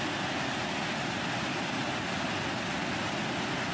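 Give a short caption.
Water pouring over a low river weir, a steady loud rushing.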